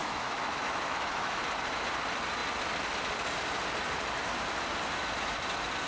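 Steady road-traffic noise, an even continuous rush of vehicles.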